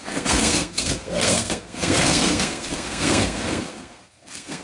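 Thin plastic wrapping sheet rustling and crinkling as it is pulled off a sofa and bunched up, in irregular bursts, with the sharpest crackle a little over two and a half seconds in.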